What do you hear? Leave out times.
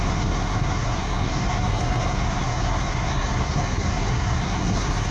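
Train running at speed, heard from inside a carriage.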